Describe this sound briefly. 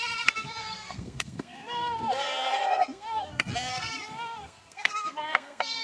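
A flock of sheep bleating.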